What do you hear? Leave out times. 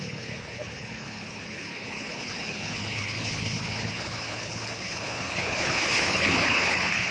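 Road traffic on a wet road.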